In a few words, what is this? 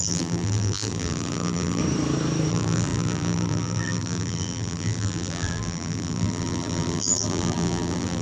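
background rumble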